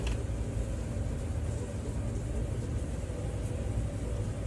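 Steady low background rumble, with a sharp knock right at the start and a fainter one just after.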